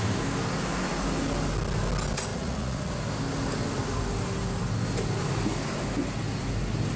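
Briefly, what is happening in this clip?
Loud, steady machinery noise of a crew boat's engine room with its marine diesel engines running underway, a low engine hum under a dense mechanical din.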